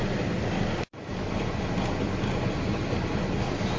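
Semi truck's engine idling, a steady low rumble heard inside the cab. It drops out for an instant about half a second in.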